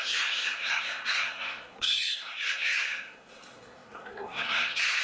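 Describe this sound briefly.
Goffin's cockatoo calling.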